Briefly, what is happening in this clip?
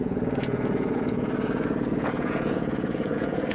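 Helicopter flying overhead: the main rotor's fast, steady chop over the hum of its engine.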